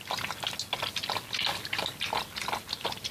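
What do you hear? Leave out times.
Puppies eating together from a bowl: a quick, irregular run of small chewing and crunching clicks.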